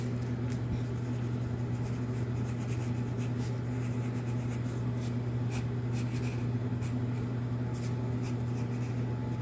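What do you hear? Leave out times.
A No. 2 graphite pencil scratching across sketchbook paper in many short shading strokes, over a steady low hum.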